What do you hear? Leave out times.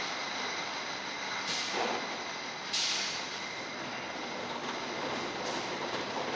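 Brewery bottle crate-packing machine running: a steady mechanical drone with a high whine and glass bottles clinking.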